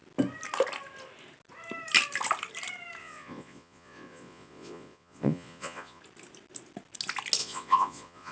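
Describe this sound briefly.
Buttermilk splashing and dripping as fresh butter is scooped with a wooden scoop and squeezed by hand over an aluminium pot, with scattered knocks of wood against the metal.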